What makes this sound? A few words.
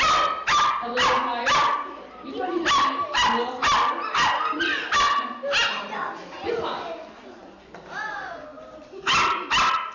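dog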